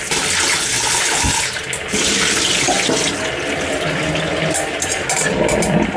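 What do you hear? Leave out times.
Hot water and blanched garlic scapes poured from a frying pan into a mesh strainer in a stainless steel sink.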